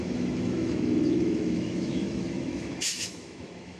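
Indian Railways suburban EMU train passing at speed, its wheels and coaches loudest about a second in and fading as the end of the train goes by. A short, sharp hiss about three seconds in.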